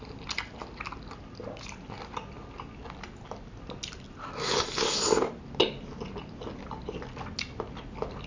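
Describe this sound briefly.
Close-up mouth sounds of a person chewing and biting into chewy beef-tendon meatballs in spicy broth, with many small wet clicks.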